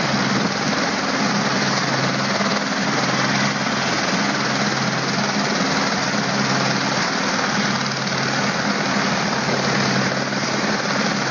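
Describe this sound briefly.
Eurocopter AS550 Fennec helicopter running on the ground with its rotor turning, before takeoff.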